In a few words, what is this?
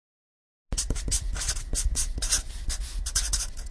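pen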